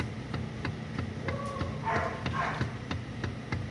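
Steering column of a 2015 Toyota Vellfire AGH30 clattering, a rapid even run of knocks about four a second, as the steering wheel is turned left and right with the car standing and the engine running. It is the sign of a disintegrated steering damper, the rubber coupling between the electric power-steering motor and the steering column.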